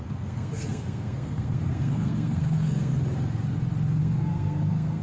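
Low, steady engine hum of a motor vehicle, swelling about one and a half seconds in and easing off near the end, with a single sharp click about half a second in.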